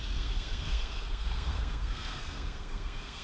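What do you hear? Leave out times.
Wind buffeting the microphone in a heavy low rumble.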